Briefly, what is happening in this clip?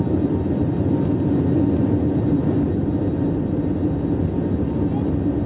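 Cabin noise of an Airbus A320neo taxiing: a steady engine hum with a fainter steady whine above it.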